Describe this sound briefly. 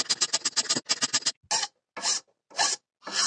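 A coarse wood rasp filing a wooden knife handle by hand.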